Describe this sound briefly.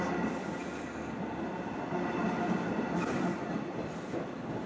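Long Island Rail Road train of C3 bilevel coaches rolling past along the platform: a steady rumble of wheels on rail with a few sharp clicks.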